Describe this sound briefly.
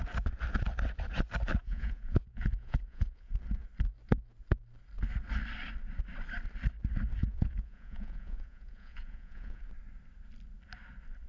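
Wind buffeting an action-camera microphone together with the rush and crunch of a rider carving down through powder snow.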